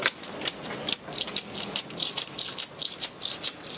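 Bladed scraper scraping and chipping paint coating off a textured exterior wall in quick, irregular strokes, about four a second. The coating has been softened by two coats of paint stripper left for 24 hours and comes away in sheets.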